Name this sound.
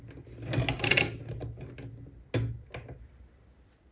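mechanical calculator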